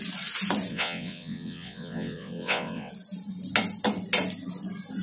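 Metal ladle stirring raisins in a black wok, scraping and clinking against the pan with a light sizzle of frying. Sharp clinks come about a second in, again near 3 seconds, and in a quick cluster around 4 seconds.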